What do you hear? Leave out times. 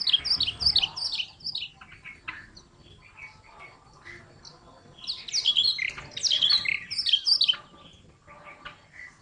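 Brown rock chat calling.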